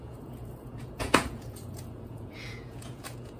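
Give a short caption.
Saucepan of water bubbling softly on a gas stove, a faint crackle over a low steady hum.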